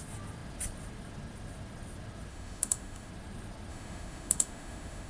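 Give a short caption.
Typing on a Lenovo G40-70 laptop keyboard: faint, irregular key clicks as terminal commands are entered.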